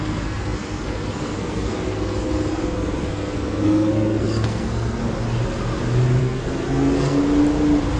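A motor vehicle's engine running nearby, its note shifting up and down in pitch and growing louder about three and a half seconds in, over the steady rush of a fast-flowing river.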